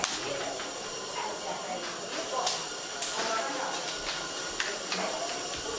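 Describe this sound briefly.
Steady hiss of a gas burner under a large steaming aluminium pot, with scattered knocks and clatter of kitchen utensils and pot lids, and voices talking in the background.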